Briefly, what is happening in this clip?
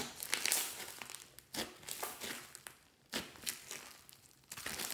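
Hands kneading and pressing a fluffy slime mixed with small foam beads: squishy crackling and popping as trapped air bursts and the beads crunch, in repeated waves with short pauses between presses.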